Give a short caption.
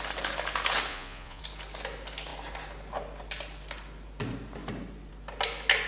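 Hands handling a molded white plastic packaging tray and the parts in it: faint rustling and crinkling with many light plastic clicks and taps.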